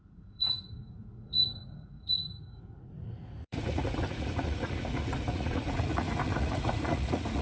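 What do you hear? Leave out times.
Induction cooktop touch controls beeping.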